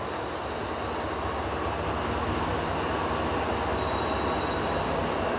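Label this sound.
freight train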